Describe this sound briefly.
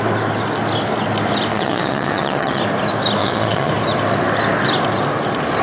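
Outdoor ambience.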